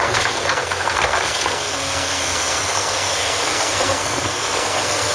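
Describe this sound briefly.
Hitachi ZX870-3 excavator working rubble with its bucket: steady engine and hydraulic running noise.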